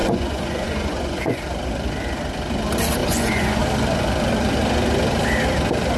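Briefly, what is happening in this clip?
Large knife chopping through yellowfin tuna onto a wooden block.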